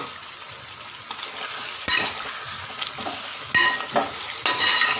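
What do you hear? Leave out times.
Chicken, onion and tomato frying in coconut oil in a metal pot.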